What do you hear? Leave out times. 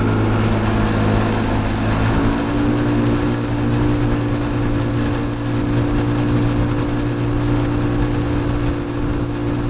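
The motorized kayak's outboard motor speeds up from a start.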